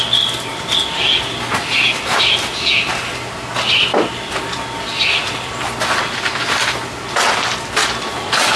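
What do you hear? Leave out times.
Irregular knocks, clicks and clatter of removed tractor floor panels and parts being handled and set down.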